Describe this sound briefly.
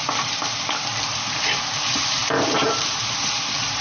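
Onions and chopped red peppers sizzling in hot oil in a frying pan while a wooden spatula stirs them.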